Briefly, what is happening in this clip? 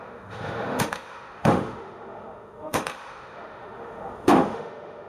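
Shots from a Smith & Wesson M&P 15-22, a semi-automatic .22 LR rifle, fired one at a time.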